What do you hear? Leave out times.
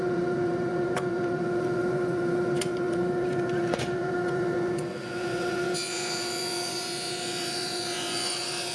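A vacuum-type dust-collection motor runs with a steady hum while metal and wooden table-saw parts are handled, with scattered clicks and knocks.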